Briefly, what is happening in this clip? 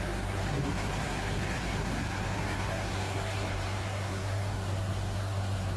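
Mahindra 575 DI tractor's four-cylinder diesel engine running steadily as it drives its cage wheels through a flooded paddy field.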